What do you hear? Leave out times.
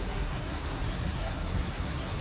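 Steady rain falling, with thunder rumbling low underneath.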